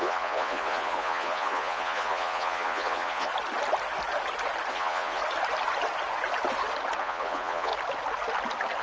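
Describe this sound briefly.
Steady rushing of running water, like a stream, an even hiss-like wash with no change throughout.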